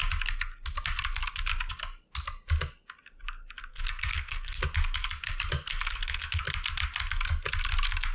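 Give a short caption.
Fast typing on a Keychron K2 hot-swappable mechanical keyboard with an aluminium frame and blue clicky switches.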